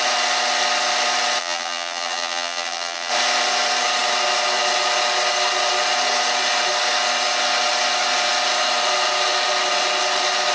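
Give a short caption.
Milling machine with its spindle running, an end mill side-cutting the knee casting of a miniature drill press. The sound is steady throughout.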